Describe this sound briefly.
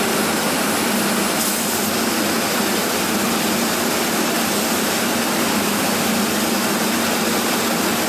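Spray polyurethane foam rig running with a steady, loud rushing hiss and a low hum underneath, as the spray gun jets foam into a wall cavity.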